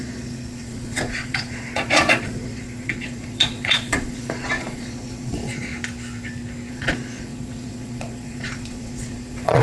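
Light scattered clicks and taps of a jumper wire and small tools being handled against a circuit board, with a louder cluster of knocks near the end. A faint steady hum runs underneath.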